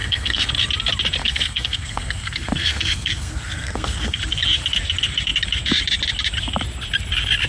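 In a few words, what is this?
frog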